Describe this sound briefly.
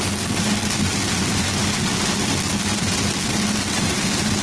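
Heavy rain pelting a Volvo S90 as it drives, heard from inside the cabin, over the low drone of tyres on the flooded road. The noise is dense and even throughout.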